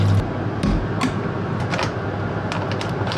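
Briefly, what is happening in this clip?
Dry rice grains poured from a bag into a rice cooker's inner pot.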